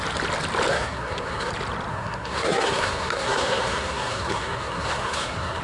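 Water splashing and sloshing as a man wades waist-deep into a river and then swims out through it. A steady hum comes in near the end.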